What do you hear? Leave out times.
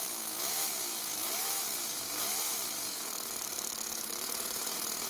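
Toyan FS-S100 single-cylinder overhead-cam four-stroke model engine running in an RC truck.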